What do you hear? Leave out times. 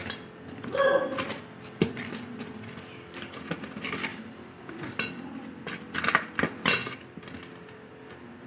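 Raw fish heads being rubbed with salt and turmeric by hand on a stainless steel plate: irregular light clinks, taps and scrapes against the steel.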